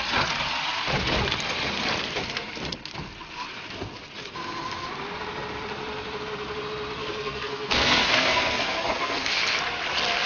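A 1/10-scale Traxxas TRX-4 RC truck's electric motor and drivetrain whining as its tyres churn through sand and gravel. About seven and a half seconds in, loud water splashing begins as it drives through a shallow creek.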